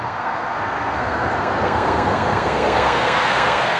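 A car going by on the road: a steady rush of tyre and road noise that builds over the first two to three seconds and then holds.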